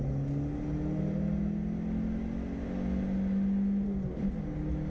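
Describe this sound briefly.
Car engine heard from inside the cabin while driven hard around a circuit, its pitch holding, dropping and climbing again through gear changes and corners, over a constant rumble of road and tyre noise.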